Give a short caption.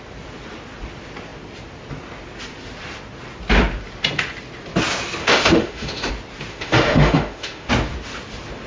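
Knocks, bumps and clatter of a tall framed full-length mirror being worked free from behind cardboard moving boxes and handled.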